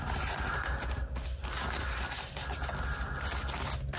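Soft rustling of paper banknotes and a clear plastic binder pouch as a stack of bills is pulled out and handled, with a few small crinkles and ticks.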